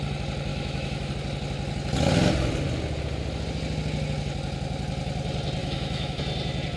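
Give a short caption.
2008 Harley-Davidson Ultra Classic's Twin Cam 96 V-twin engine starting.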